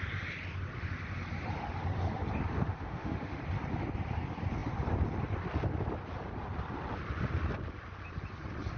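A motor running steadily while hydraulic oil is pumped through a hose nozzle into a heavy machine's tank.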